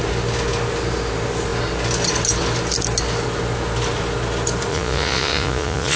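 Steady low electrical hum with a few faint, short metallic clicks of small hand tools being handled, about two to three seconds in and again near the end.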